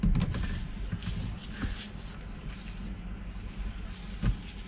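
Semi truck's engine idling as a steady low hum in the cab, under the rustle and knocks of a safety vest and gear being handled. A loud clunk comes just after the start and a thump near the end.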